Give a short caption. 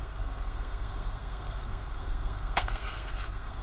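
Metal spoon clinking and scraping against a stainless steel soup pot while stirring and scooping: a few sharp clicks.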